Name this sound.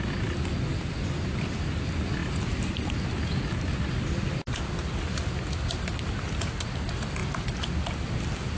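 banana leaves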